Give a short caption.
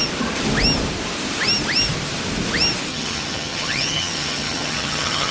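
Heavy rain pouring down steadily.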